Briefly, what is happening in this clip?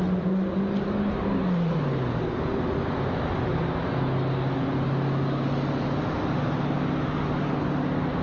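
Busy street traffic: car engines running and vehicles passing in a steady wash of road noise.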